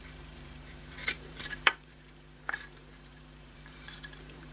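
Light clicks and taps of a hard plastic toy car body shell being handled and picked at with fingers: about five sharp ticks spread over the first three seconds, over a faint steady hum.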